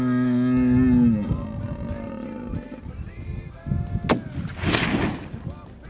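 Red stag roaring: one long, deep bellow held at a steady pitch for about a second and a half, then dropping away and trailing off. About four seconds in, a rifle shot cracks, with a second report about half a second later.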